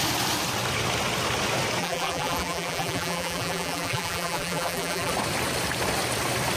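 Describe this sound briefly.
Creek water cascading over rock ledges: a steady rush of falling water.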